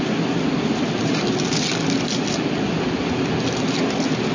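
The foil pouch and electrode and separator layers of a torn-open lithium-ion pouch cell crinkling as they are handled, with one sharper crinkle about one and a half seconds in, over a steady fan-like background hum.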